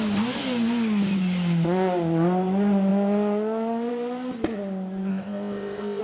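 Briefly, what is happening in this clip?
Citroën C2 rally car engine running hard through a corner.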